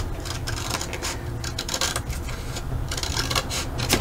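Scissors snipping through thick journal paper, trimming its edge: a series of faint, irregular cuts.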